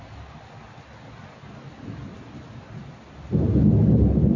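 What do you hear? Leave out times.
Steady rain.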